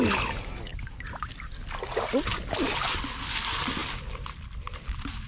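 A hand splashing and sloshing in shallow creek water while reaching in after a snapping turtle, with scattered rustling. A short voice-like sound that drops in pitch comes right at the start.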